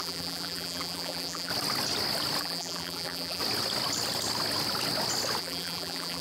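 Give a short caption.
Steady low hiss of room tone with a faint, constant high-pitched whine running under it.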